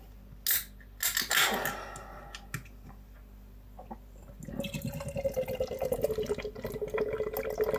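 A beer can opened with a sharp crack and a short hiss about a second in, then, from about five seconds in, imperial stout poured from the can into a glass in a steady stream.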